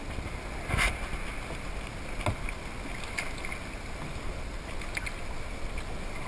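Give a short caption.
Water splashing and lapping along a sea kayak's hull as it is paddled.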